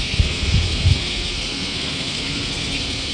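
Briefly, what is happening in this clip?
Steady, unbroken high hiss of a summer cicada chorus, with a few low thumps of wind on the microphone.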